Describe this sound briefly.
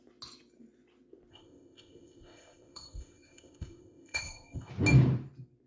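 Metal spoon clinking and scraping against ceramic bowls while eating, in many small scattered taps.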